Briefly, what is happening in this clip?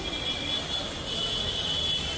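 Steady din of a busy city street, mostly traffic noise, with no single event standing out.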